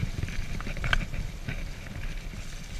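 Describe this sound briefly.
Mountain bike riding down a dirt forest track: tyres crunching over dirt, stones and dry leaves, the bike rattling over bumps, with wind rumbling on the microphone.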